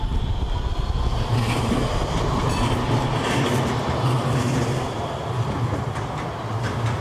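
Electric street tram passing close by on its rails: a low rumble with a traction-motor whine rising slowly in pitch, and the wheels clattering over the track about two seconds in as it goes past.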